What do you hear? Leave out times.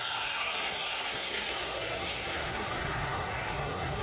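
A Boeing 717's twin rear-mounted Rolls-Royce BR715 turbofans at takeoff power.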